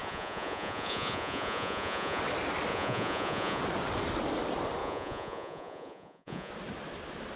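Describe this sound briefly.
Swell surging and washing over shoreline rocks.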